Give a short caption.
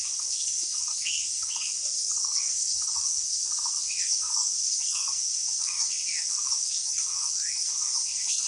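Forest ambience: a steady, high-pitched chorus of crickets.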